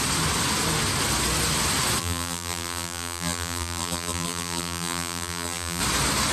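Steady sizzling hiss of crabs cooking in a butter, garlic and onion refrito in an aluminium pot, with a low steady rumble underneath.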